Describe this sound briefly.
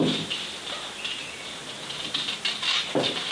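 Scissors cutting through pattern paper, a faint, irregular run of small snips and paper rustles.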